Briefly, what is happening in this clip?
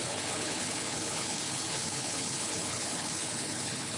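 Flour-coated pork chop sizzling steadily as it shallow-fries in oil in a nonstick pan.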